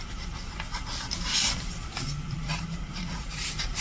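A metal fork pricking a raw shortcrust pastry base in a pie dish, docking it: faint, quick scratchy pokes, with one louder scrape about one and a half seconds in.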